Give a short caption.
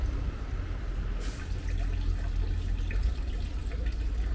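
Rushing, splashing water over a deep rumble, growing louder.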